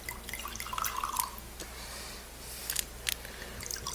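Red wine pouring faintly from a bottle into a wine glass, with a couple of small clicks about three seconds in.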